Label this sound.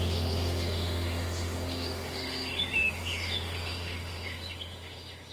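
birds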